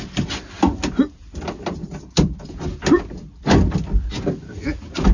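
Peugeot Boxer van's sliding door being worked against its newly fitted deadbolt: a string of irregular clunks and knocks from the door and latch.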